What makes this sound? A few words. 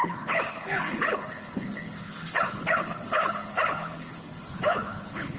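dog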